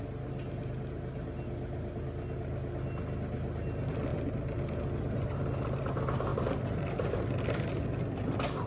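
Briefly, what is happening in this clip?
A 2005 John Deere mini excavator's diesel engine running as the machine backs up in two-speed mode.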